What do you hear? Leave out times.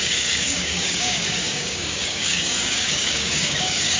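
A large flock of parakeets calling in the treetops: a dense, high chatter of countless overlapping calls that keeps up without a break.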